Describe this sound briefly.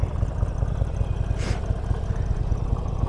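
Harley-Davidson Forty-Eight's air-cooled 1200 cc V-twin on its stock exhaust, idling with a steady lope.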